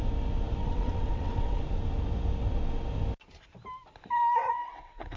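Pickup truck driving on a dirt road, heard from inside the cab as a steady low rumble that cuts off suddenly about three seconds in. About a second later a hunting hound in the truck's dog box whines once in a short, high, wavering cry.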